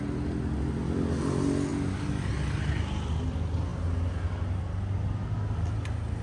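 Motorcycle engine running close by, a steady low engine hum with street traffic.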